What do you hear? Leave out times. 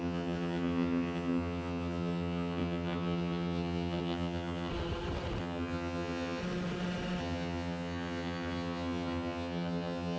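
Two-stroke racing kart engine heard on board at race pace. Its pitch climbs as the kart accelerates and drops back as it slows for corners, several times over.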